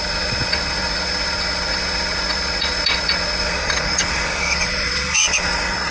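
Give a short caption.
Sharp metallic clicks from the tilting work-holding fixture on a surface grinder as its angle is reset.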